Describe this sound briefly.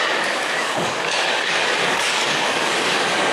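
Ice hockey game noise on the ice: skate blades scraping and carving the ice in a steady hiss that swells and fades, with sharp clacks of sticks and puck scattered through it and two short high squeaks.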